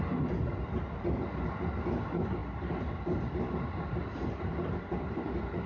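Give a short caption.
Running sound inside a JR East 211 series electric train car at speed: a steady rumble of wheels on rail with a faint hum, and occasional clicks of rail joints over it.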